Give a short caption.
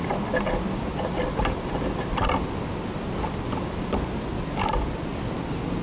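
Downy woodpecker pecking at seed on a log right by the microphone: scattered light clicks of the bill.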